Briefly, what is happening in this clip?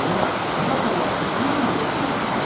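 Steady rushing background noise with a faint murmur of people's voices underneath.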